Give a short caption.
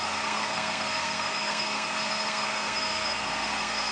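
IKAWA Home hot-air coffee roaster running while roasting a batch of green beans. Its fan makes a steady, rushing whir, with a constant low hum and a thin high whine over the air noise.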